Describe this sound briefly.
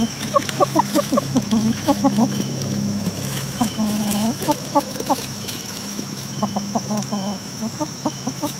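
Backyard hens clucking in about seven short runs of quick clucks.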